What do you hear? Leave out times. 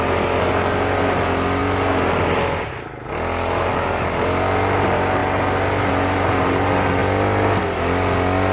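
Honda GX35 four-stroke brush cutter engine running under load while cutting grass, its pitch rising and falling as the throttle is worked.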